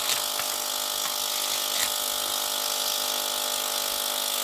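Ultrasonic cleaner running with eyeglasses in its water bath during its five-minute cleaning cycle: a steady, even buzz made of many tones.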